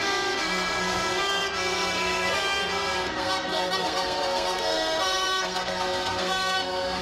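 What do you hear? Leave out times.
Several semi-truck air horns sounding together at different pitches, held in long steady blasts.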